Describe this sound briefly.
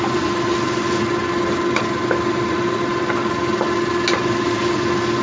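A spatula scraping and clicking against a frying pan while sausage, egg and cabbage are stirred, with scattered sharp taps over a steady machine hum.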